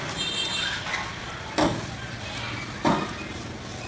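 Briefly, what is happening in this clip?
A machine motor runs steadily with a held hum.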